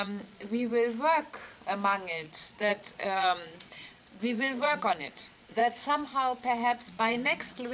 Lwiindi Ground, Sinazongwe, Zambia - a message across the waters...
...we are in the Lwiindi grounds meeting two local women groups, the Tusumpuke Saving group and the Nsenka Women’s Club. Mary Mwakoi introduced us to the women; Monica and Patience from Zongwe FM are making recordings for our upcoming live shows. The women present their projects and products; Claudia has brought greetings from the Zubo women across Lake Kariba, and a clash bag woven of Ilala Palm by the Binga women to introduce some of Zubo’s projects… here, one of the women from Nsenka responds with the wish that Zubo’s women should come for a visit across the Zambezi and teach them how to weave such bags…